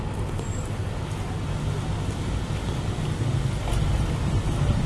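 Low, steady rumble of road traffic, growing louder near the end.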